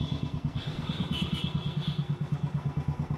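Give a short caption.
Royal Enfield single-cylinder motorcycle engine idling with an even, rapid thump.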